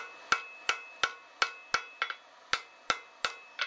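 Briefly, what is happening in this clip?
Hand hammer striking red-hot steel on an anvil, forging a tomahawk head from an old horseshoe rasp.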